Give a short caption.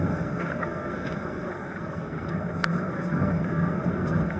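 Steady rolling noise of a moving bicycle, picked up by a camera mounted on the bike: tyres running on a wet path, with scattered small clicks and rattles.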